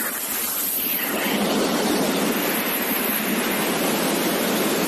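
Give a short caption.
Loud, steady rush of wind blasting over an action camera's microphone in wingsuit flight.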